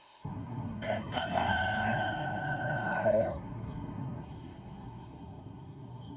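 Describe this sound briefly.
Roosters crowing.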